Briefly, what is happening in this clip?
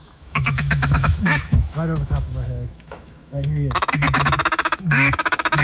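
Duck quacking in long, rapid strings of calls, several runs broken by short pauses.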